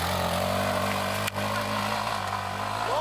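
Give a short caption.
Trail motorcycle engine pulling steadily under load as the bike climbs a steep dirt hill, with a couple of sharp clicks over the top.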